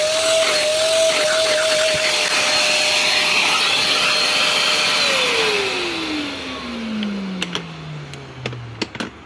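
Krisbow FRVCW12 wet-and-dry vacuum cleaner running with a loud, steady high whine while sucking water out of a soaked mattress. About five seconds in it is switched off, and the motor winds down in a long falling whine. A few clicks and knocks come near the end as the machine's head is handled.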